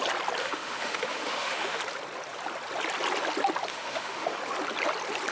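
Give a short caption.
Small waves lapping on a sandy lake shore.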